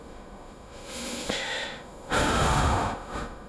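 Two loud breaths close to the microphone, about a second and a half and two and a half seconds in, over a steady hiss; no engine is heard.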